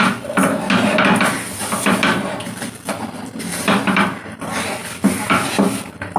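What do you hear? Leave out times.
Wooden spatula stirring a thick khoa-and-sugar filling in a kadai, scraping and knocking against the pan in an irregular run of taps and scrapes.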